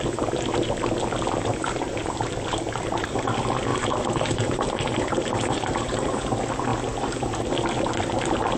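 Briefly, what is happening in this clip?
Thick tomato-based vegetable curry boiling in a steel kadai, a faint continuous crackle of small bubbling pops.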